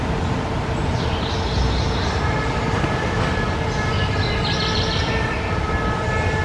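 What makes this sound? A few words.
ambient noise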